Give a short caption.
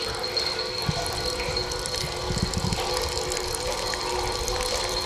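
Water running and splashing as a steel heating buffer tank is flushed out, with dirty water draining in a thin stream from its bottom outlet onto grass.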